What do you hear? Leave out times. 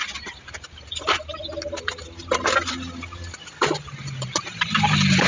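Split firewood pieces knocking and clattering against each other as they are picked up off the ground and stacked by hand: sharp, irregular wooden knocks.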